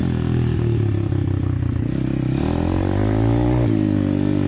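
Apollo RFZ pit bike's single-cylinder four-stroke engine running while riding, its revs rising and falling with the throttle. The revs climb a little after halfway, then fall off sharply about four seconds in.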